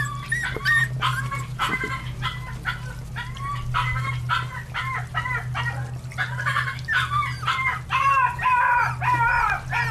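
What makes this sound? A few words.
puppy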